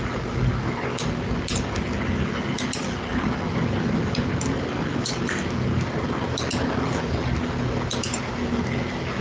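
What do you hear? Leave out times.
Irregular clicks from someone working at a computer, some single and some in quick runs of three or four, over a faint low steady hum.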